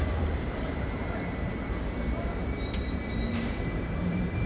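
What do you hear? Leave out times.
Hong Kong double-deck electric tram running on its rails, heard on board: a steady low rumble with a thin high whine that comes and goes, and a few short clicks.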